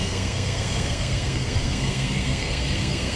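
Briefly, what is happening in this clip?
A floatplane's propeller engine running, with a high whine that drifts slowly in pitch, heard over the steady rush of a moving boat's engine, wind and water.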